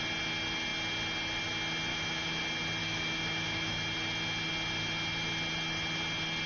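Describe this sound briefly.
Radio-controlled scale model helicopter running, heard from inside its own fuselage: a loud, steady high-pitched whine from its drive, with a lower hum beneath.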